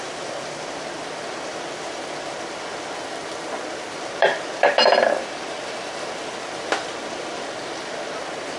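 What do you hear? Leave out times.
Thick curry sauce sizzling and bubbling in a black wok over a gas flame, a steady hiss with scattered pops and clicks.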